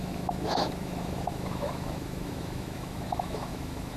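Low, steady hum of the boat's small gasoline engine running at idle, with a few short, light clicks over it, the sharpest just under a second in.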